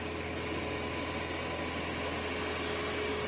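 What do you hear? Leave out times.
Massey Ferguson 375 tractor's four-cylinder diesel engine running steadily under load, pulling a fully loaded trolley through a field.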